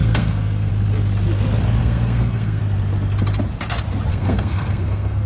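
A recovery truck's engine running with a steady low hum while it pulls a car up a bank on a tow rope. The hum drops away a little past halfway, with a few sharp knocks around then.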